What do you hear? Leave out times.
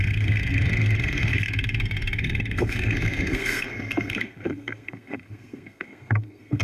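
Road bike riding up a steep dirt road, heard from a camera mounted on the bike: a steady rumble and rattle of the tyres and frame over packed dirt and gravel, with wind noise.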